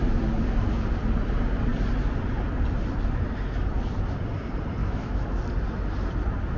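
Steady city street background noise: a low, even rumble of traffic with no distinct single event.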